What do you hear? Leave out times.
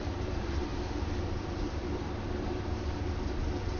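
Street ambience.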